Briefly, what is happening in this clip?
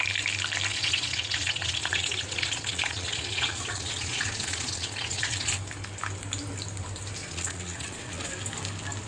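Breadcrumb-coated chicken cutlets deep-frying in hot oil in an iron kadai: a steady sizzle full of small crackles and pops.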